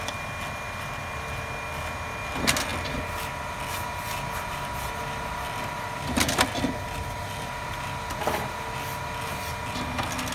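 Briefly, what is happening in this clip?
HP Color LaserJet Pro MFP M177fw colour laser printer running its calibration cycle.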